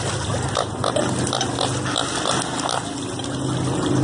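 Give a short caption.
A flock of American coots splashing and jostling in shallow water as they crowd together, with many small splashes and sharp clicks scattered throughout over a steady low rumble.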